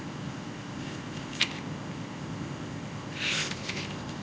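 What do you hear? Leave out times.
Steady hum of an electric desk fan.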